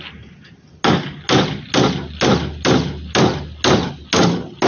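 Hammer driving a nail into a wooden speaker box panel: about nine steady blows, roughly two a second, starting about a second in, each ringing briefly.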